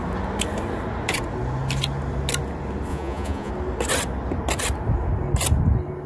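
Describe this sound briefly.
Steel brick trowel scraping and tapping against a brick and its mortar as the brick is buttered: a string of short, sharp scrapes and clicks.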